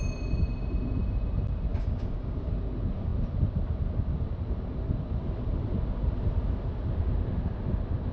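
Cab of an NS VIRM double-deck electric train with a steady low rumble as it pulls away slowly. A single ringing chime of several pitches sounds at the start and fades within about two seconds, and a short hiss comes about two seconds in.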